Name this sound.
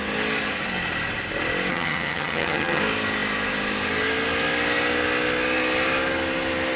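snowmobile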